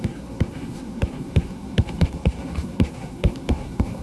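Stylus tip tapping and stroking on a tablet's glass screen while handwriting: about a dozen light, irregular clicks.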